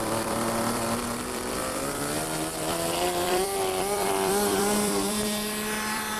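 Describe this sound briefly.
Small two-stroke glow-fuel model aircraft engine, a Super Tigre .45, running at high revs on a radio-controlled trainer plane through its takeoff roll and climb-out.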